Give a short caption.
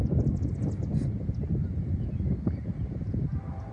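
Low rumble of a departing Metra commuter train dying away, mixed with wind buffeting the microphone.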